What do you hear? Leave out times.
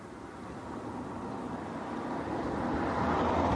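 A car approaching and passing close by on the road.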